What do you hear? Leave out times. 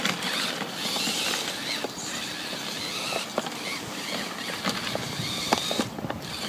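Homemade 1:10-scale RC rock crawler driving through snow: faint, irregular crunching and crackling of the tyres on snow, with scattered clicks.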